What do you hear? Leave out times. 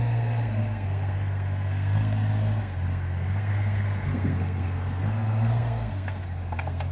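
Diesel engine of a Giant compact articulated wheel loader running at a steady speed.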